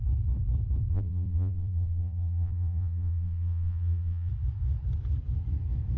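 Freshly cammed Holden VX Commodore engine idling through its twin exhaust tips: a loud, steady, deep rumble.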